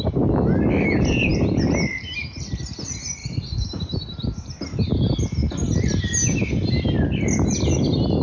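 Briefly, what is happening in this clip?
Several small birds chirping and trilling in the trees throughout.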